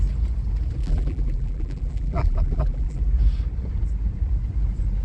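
Toyota 4Runner heard from inside the cabin, driving slowly along a sandy wash: a steady low rumble of engine and tyres rolling over sand and gravel.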